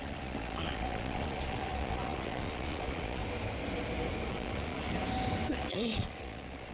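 Steady low indoor background hum, then a woman coughs about five and a half seconds in and again near the end.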